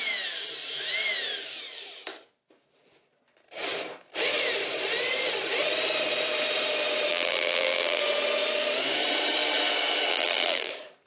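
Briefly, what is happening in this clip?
Ridgid cordless drill driving a self-drilling screw through a plastic solar-panel mount into a cargo trailer's metal roof, in four runs.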